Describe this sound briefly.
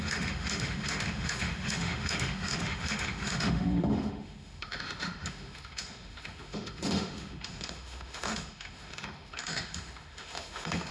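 Consew P1255RBLH-18-1 long-neck walking-foot sewing machine stitching through croc-embossed material.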